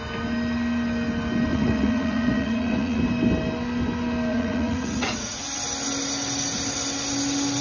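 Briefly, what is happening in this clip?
Hydraulics of a Stellar 7621 truck-mounted crane running as the boom is operated: a steady machine whine that shifts up or down in pitch each time a crane function is switched, with a click at most changes.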